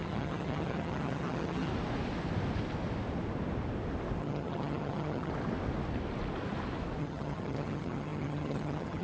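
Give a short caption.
Ocean surf washing over shoreline rocks.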